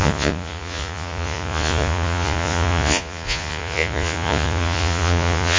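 A cardboard tool box being handled and opened: sharp clicks and rustles of the flaps, then a longer scrape near the end as the fabric wrench roll slides out of the box. A steady low hum runs underneath.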